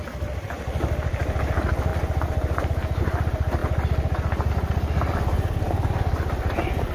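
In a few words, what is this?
scooter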